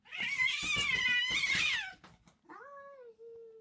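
Domestic cat yowling: one loud, wavering cry about two seconds long, then a shorter, quieter meow that falls in pitch at the end.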